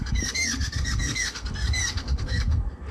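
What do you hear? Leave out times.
Birds chirping.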